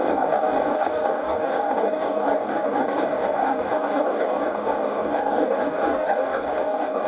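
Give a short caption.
Miniature railway train running steadily along its track, a continuous mechanical running noise from the locomotive and wheels on the rails.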